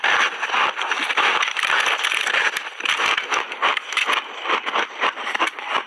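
Close-miked crunching of a purple crunchy ice roll: a big bite into the frozen block, then steady chewing, a dense run of crackles and crunches.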